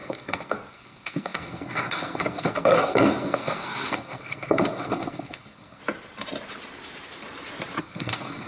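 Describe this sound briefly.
Small metal can with a red plastic spout cap being pried and twisted open by gloved hands: scattered clicks, light metal scrapes and handling noise, with a few sharper knocks.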